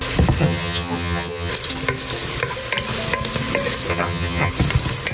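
Diced onions sizzling in hot oil in a nonstick pot, stirred with a wooden spatula that scrapes and knocks against the pan. The sizzling starts suddenly just after the beginning.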